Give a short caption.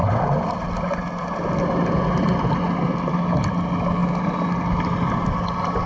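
Underwater water noise heard through a camera housing: a muffled, steady wash with scattered small clicks and crackles.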